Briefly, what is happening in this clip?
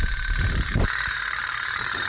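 Tin pop-pop steam toy boat running.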